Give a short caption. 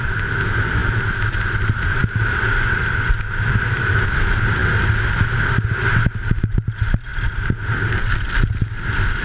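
Wind rushing over an action camera's microphone at skiing speed, with the skis' edges scraping and chattering on hard-packed snow through the turns.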